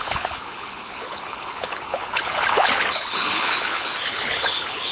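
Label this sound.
river waves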